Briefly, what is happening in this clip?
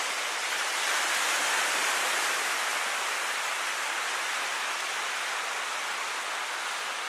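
Small ocean waves breaking and washing up a sandy beach.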